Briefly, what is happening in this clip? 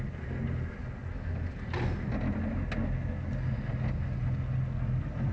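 Open cable-car gondola running along its cable: a steady low rumble and hum, with a few sharp clicks and knocks from the car's hanger and cable gear.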